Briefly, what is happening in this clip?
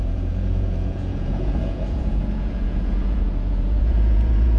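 Dennis Dart SLF single-deck bus engine running under way, heard from inside the passenger saloon near the back: a steady low rumble whose note shifts up and down in pitch several times as the bus pulls away and changes speed.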